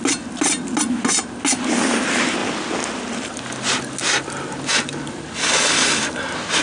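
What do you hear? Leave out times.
A wooden stick knocking and scraping coals and ash off the thin metal lid of a titanium Dutch oven.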